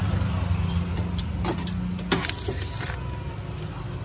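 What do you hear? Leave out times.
Toyota Kijang power window motor, freshly fitted with new carbon brushes, running under test from the window switch.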